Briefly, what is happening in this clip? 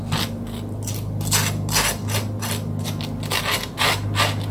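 Butter knife scraping mayonnaise across a slice of white bread in a string of short spreading strokes. A steady low hum runs underneath.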